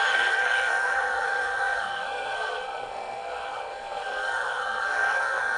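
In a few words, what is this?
radio static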